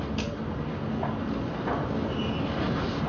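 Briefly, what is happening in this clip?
Steady low room rumble and hiss with a few short clicks and knocks.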